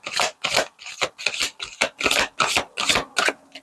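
A tarot card deck being shuffled by hand: a quick, even run of short card rasps, about three to four a second.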